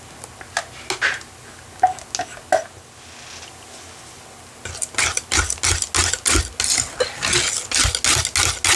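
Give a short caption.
Wire whisk clinking and scraping against a glass bowl as thick cheesecake batter is mixed by hand.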